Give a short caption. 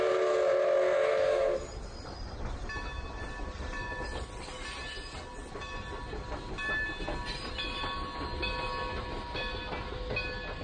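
Steam-hauled freight train rolling past, with wheels clicking over the rails and a high metallic squeal coming and going.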